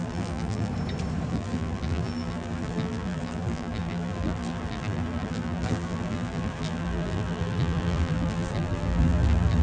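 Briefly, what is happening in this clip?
Vehicle engine running with road noise, heard from inside the cab while driving slowly on a wet road.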